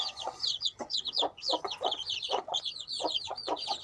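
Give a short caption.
Many baby chicks peeping at once: a dense, continuous chorus of short, high, falling cheeps.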